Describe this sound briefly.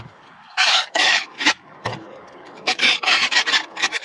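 Hand garden tools working through overgrown ivy.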